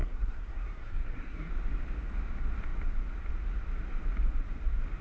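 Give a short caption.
Wind buffeting the microphone of a helmet-mounted camera on a moving road bike: a steady, gusty low rumble with a band of hiss higher up.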